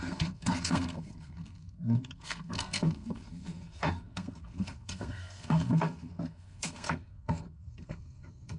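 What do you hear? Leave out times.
Clinks, rattles and knocks of a computer power supply being taken apart by hand: the sheet-steel case and its circuit board handled and set down on a wooden bench.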